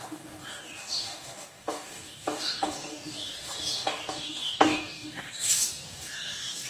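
Birds chirping, with intermittent taps and scrapes of chalk writing on a chalkboard and a few sharp knocks.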